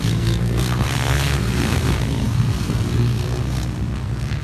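Small motorcycle engines racing on a dirt flat track: a steady, loud engine note, with a noisier surge about a half to one and a half seconds in.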